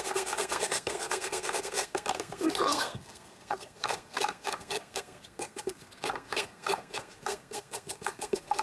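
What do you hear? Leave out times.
A stiff hand brush scrubbing a degreaser-soaked piece of car carpet.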